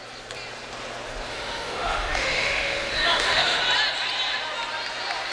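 A basketball bounced a couple of times on a hardwood gym floor at the free-throw line, followed from about two seconds in by louder voices and gym noise as play resumes.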